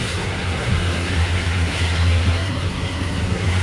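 Steady low rumbling background noise with a faint hiss, with no distinct sound standing out.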